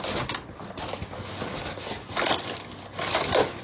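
Small clicks and light rattles of makeup items being handled, with two sharper clicks about a second apart in the second half.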